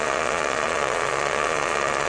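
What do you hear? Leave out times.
8mm cine projector running steadily: an even mechanical hum made of several fixed tones, over a fast regular rhythm from the film-advance mechanism.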